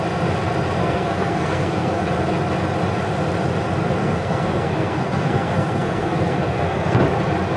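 Pork slices sizzling steadily in canola oil in a frying pan, with a single short knock near the end.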